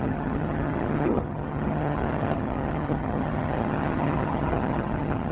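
Steady low rumble of engines and road traffic around a rail yard, with a short knock about one and a half seconds in.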